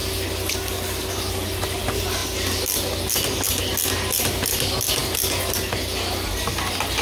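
Screwdriver driving screws into a plastic control panel: a quick run of sharp clicks, about four a second, from about two and a half seconds in until about six.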